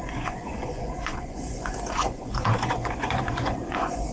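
Computer keyboard typing: scattered, unhurried keystrokes as code is edited, with one louder stroke a little past halfway.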